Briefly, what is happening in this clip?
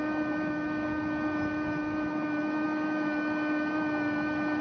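A woman humming one steady, held note on the exhale of Bhramari (humming bee) breathing, pitched on the higher tone of this stage.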